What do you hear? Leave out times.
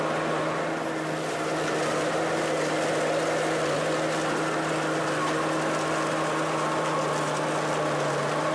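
Industrial tree shredder running steadily as it tears up logs and branches: a constant machine hum under a continuous grinding and splintering noise.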